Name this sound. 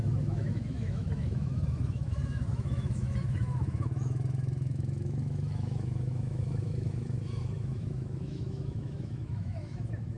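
monkey, engine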